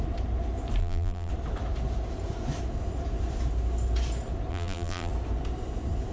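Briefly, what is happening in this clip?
Passenger train running, heard from inside the car: a steady low rumble of wheels on rail with a constant hum and scattered clicks and knocks.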